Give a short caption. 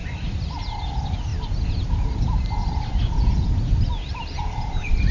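Several birds chirping and trilling.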